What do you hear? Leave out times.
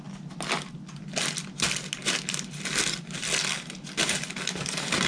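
Paper burger wrapper crinkling and rustling as a Burger King Whopper is unwrapped and handled.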